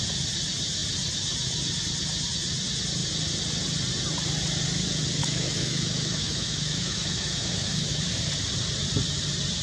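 Steady outdoor ambience: a constant high hiss like an insect chorus in the trees, with a low hum underneath and no distinct calls.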